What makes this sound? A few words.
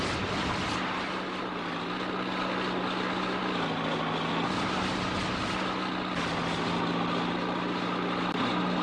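tractor engine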